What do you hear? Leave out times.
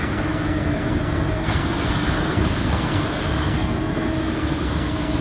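Hydraulic cloth-friction car wash tunnel running: rotating cloth brushes slapping the car and water spraying over a steady machinery hum.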